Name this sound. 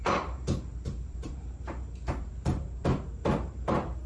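knocking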